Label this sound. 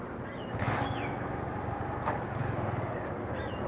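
vehicle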